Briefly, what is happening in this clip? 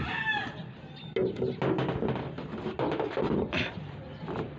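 Paint roller loaded with gray epoxy primer rolling and scraping over corrugated metal roof sheets and working in the primer bucket, with repeated short knocks throughout.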